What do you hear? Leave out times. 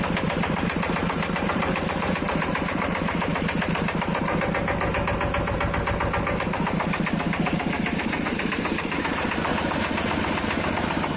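The S-15 engine of a yellow tractor running steadily with a rapid, even knocking beat.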